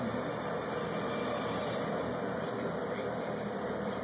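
Tibetan terrier pawing and digging at a blanket on carpet: soft fabric rustling and faint claw scratches over a steady background hiss.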